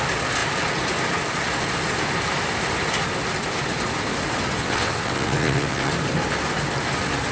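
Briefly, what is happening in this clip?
Heavy rain falling steadily onto a flooded street, an even, unbroken hiss.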